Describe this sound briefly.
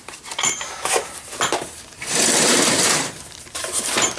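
Small parts being handled at a workbench.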